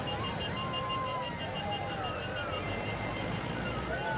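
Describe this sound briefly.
A crowd of men shouting and cheering over the running engine of a passing tractor.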